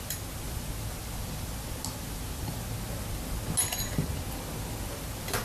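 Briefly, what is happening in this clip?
Scattered faint clicks and light taps as hands handle a fondant sheet and its paper template on a work mat, over a low steady room hum.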